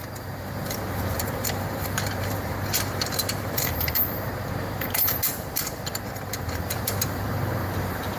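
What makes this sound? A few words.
ratchet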